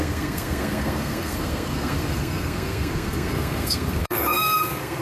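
Steady low rumble of a Walt Disney World monorail car running, heard from inside the car. About three-quarters of the way through it cuts off abruptly to outdoor traffic noise with a brief high tone.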